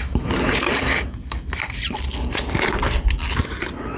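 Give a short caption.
A cosmetics box and tube being opened and handled by hand: a long run of irregular scratchy rustles, scrapes and crinkles from the cardboard packaging.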